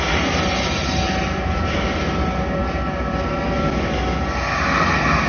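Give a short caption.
Vossloh G 1700BB diesel locomotive's engine running steadily as it hauls a ballast train slowly past, with the low rumble of the wagons rolling on the track.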